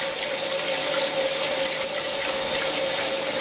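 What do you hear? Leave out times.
Water churning and splashing in an ultrasonic cleaning tank over a steady machine hum.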